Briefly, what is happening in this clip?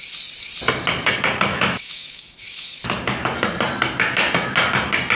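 Train sound.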